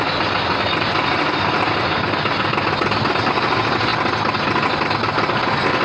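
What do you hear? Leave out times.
Mine train roller coaster running along its steel track, a steady loud rattling clatter of the wheels heard from a rider's seat.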